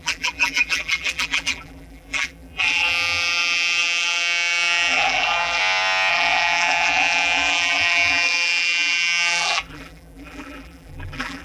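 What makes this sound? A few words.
scissors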